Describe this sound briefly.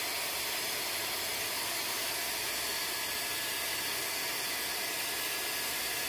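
Handheld hair dryer blowing steadily, heating a vinyl decal to soften its adhesive for peeling.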